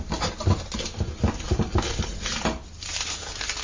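Paper sugar sachets crinkling and rustling as a handful is pulled out of a metal cooking pot, with light taps of handling; the crinkling is densest near the end.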